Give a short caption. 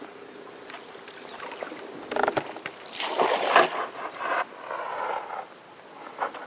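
Water lapping and splashing along the side of a wooden gorge boat.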